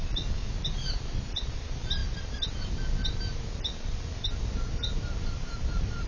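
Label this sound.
chirp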